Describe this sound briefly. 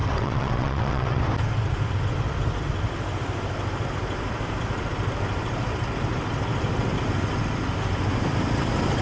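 A motor scooter riding through street traffic.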